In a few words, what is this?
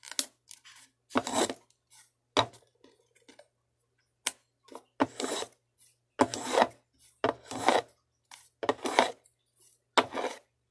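hand tool on wood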